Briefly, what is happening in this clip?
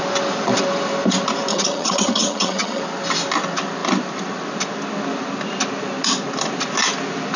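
Hard plastic pistol parts handled and fitted together by hand: irregular clicks and taps as pieces knock and snap against each other.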